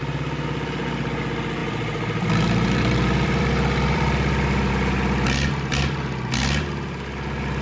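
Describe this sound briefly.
Yanmar 4JM 36 hp four-cylinder marine diesel running, revved up and down by hand on the throttle.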